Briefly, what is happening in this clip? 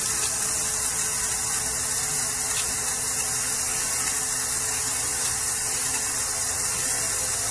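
Steady hiss with a faint low hum underneath, with no distinct sound standing out: the room tone of a workbench.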